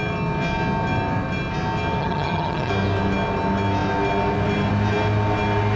hotel continental, almost empty in autumn. morning sounds and bells from the nearby church